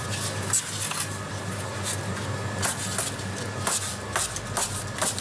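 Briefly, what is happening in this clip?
Expanded polystyrene foam insulation being worked loose and pulled off a stainless-steel water heater tank: foam rubbing and squeaking against foam and metal, with many short scrapes and knocks, over a steady low hum.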